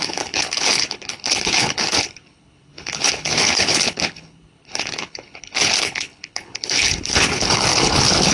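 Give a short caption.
Clear plastic parts bags crinkling and rustling as they are handled.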